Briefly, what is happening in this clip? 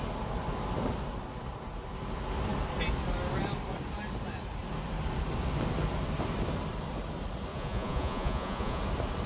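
Car engine and tyre and wind noise heard from inside the cabin while driving at speed around a racetrack, a steady drone whose engine note shifts in pitch now and then.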